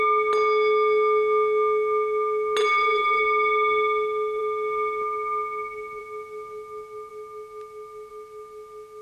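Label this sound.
singing bowl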